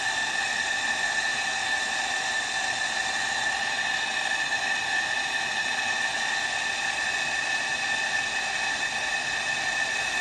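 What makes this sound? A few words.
electric motor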